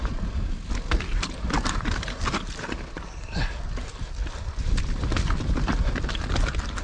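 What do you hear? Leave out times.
Mountain bike rattling over loose rocks on a steep, wet rocky descent, with many irregular sharp knocks of tyres and frame striking stone. Under it runs a steady low rumble of wind on the microphone.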